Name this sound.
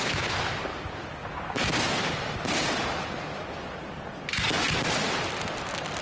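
fireworks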